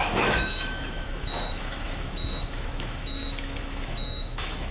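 Operating-room patient monitor beeping, a short high tone about once a second, with a rustle of cloth about half a second in and another near the end.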